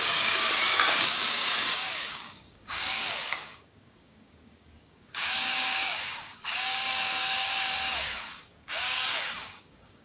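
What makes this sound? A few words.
cordless screwdriver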